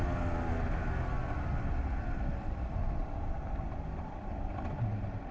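The Honda NS250R's two-stroke V-twin engine running on the move. Its note falls slowly over the first couple of seconds, then holds steady.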